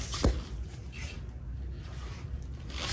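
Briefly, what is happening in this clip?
A few faint clicks and short hisses.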